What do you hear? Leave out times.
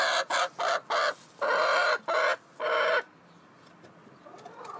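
Domestic hens clucking close by in quick runs, broken by long drawn-out calls that rise slightly in pitch.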